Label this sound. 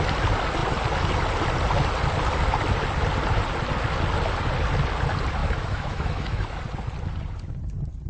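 running water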